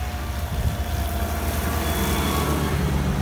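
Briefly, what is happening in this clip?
Engine of a small sidewalk snow plow tractor running with a steady low drone, growing louder as it approaches and passes close by.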